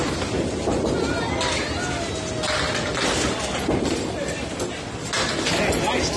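Candlepin bowling alley: balls striking pins and lanes, with sharp clattering knocks at irregular intervals, about one a second, over a steady bed of background voices.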